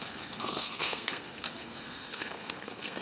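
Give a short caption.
Rubber boots stepping through wet forest mud.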